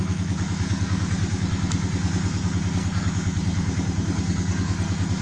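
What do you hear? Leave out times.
A small engine idling steadily with a fast, even low pulse.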